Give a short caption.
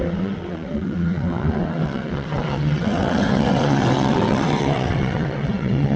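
Several mini motorcycles and small scooters racing, their small engines buzzing and revving, the pitch rising and falling as they accelerate and shift.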